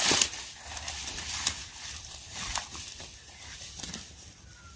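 Footsteps and rustling through dry grass and scrub, irregular and getting fainter as the walker moves away.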